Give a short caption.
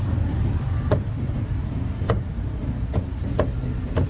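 Meat cleaver chopping a roast duck on a thick round wooden chopping block: a run of sharp, irregular chops in clusters with short pauses between them, over a steady low background rumble.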